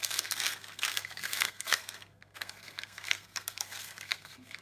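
Plastic wrapper of a Woolworths Bricks blind-bag pack crinkling and crackling as it is opened and the pieces pulled out, densest in the first two seconds and sparser after.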